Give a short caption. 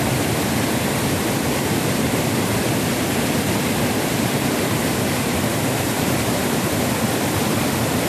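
Water spilling over a stepped stone weir and rushing through rapids over rocks: a loud, steady rush of falling and churning water.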